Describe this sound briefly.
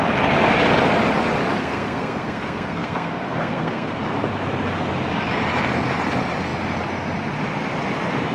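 Road traffic passing on the snowy street.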